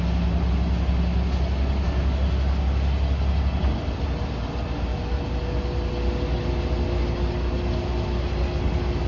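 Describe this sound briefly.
Old Volvo city bus driving along, heard from inside the cabin: a steady diesel engine drone and road noise.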